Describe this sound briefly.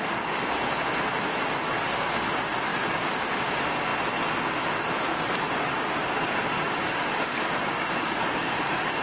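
Steady running noise of a CNC router working through an automatic tool change.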